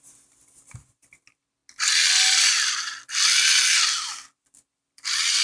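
Duratest 3.6-volt cordless screwdriver's small electric motor and gearbox running in three short bursts of a second or so each, starting about one and a half seconds in, switched on and off with its rocker switch. It runs on a newly wired-in pack of replacement NiCd AA cells, a sign that the battery repair works.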